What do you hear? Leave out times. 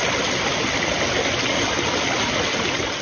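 Hikers on a forest trail: footsteps and clicking trekking poles with faint voices.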